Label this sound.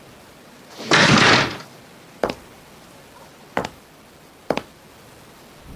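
footsteps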